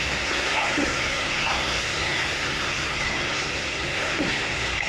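Diced potatoes sizzling as they fry in oil in an open aluminium pressure cooker, stirred with a steel spoon. There is a steady hiss and a single sharp knock near the end.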